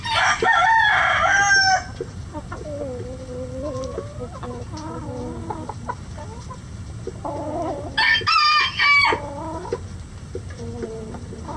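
A rooster crows twice, once at the start for about two seconds and again about seven and a half seconds in. Hens cluck softly in between and near the end.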